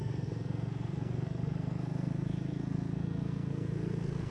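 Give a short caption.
Motorcycle engine running steadily while riding, its note changing a couple of times with the throttle.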